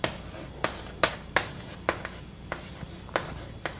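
Writing on a board: a series of faint, sharp taps and strokes, about eight of them, irregularly spaced, over a quiet room.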